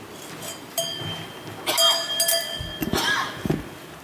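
Knocks and heavy low thumps picked up by the podium microphone as it is handled and people move about the stage, with a short ringing clink about two seconds in.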